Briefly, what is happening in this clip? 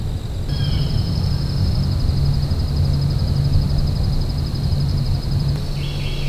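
Woodland ambience: a steady high-pitched trill over a low rumble.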